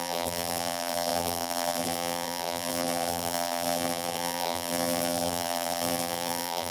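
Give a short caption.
Chainsaw running under load, cutting trembesi wood.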